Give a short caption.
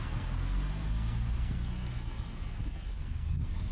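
Low rumble of car traffic in a narrow street.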